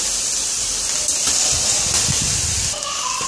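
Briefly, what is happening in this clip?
Seafood and vegetables sizzling on a grill over glowing wood embers: a steady hiss with a few faint crackles.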